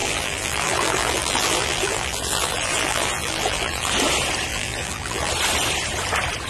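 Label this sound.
sea waves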